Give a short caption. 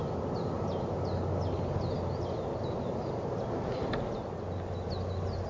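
Distant, steady drone of an Airbus A400M Atlas's four turboprop engines with a low hum, while small birds chirp in quick short notes throughout.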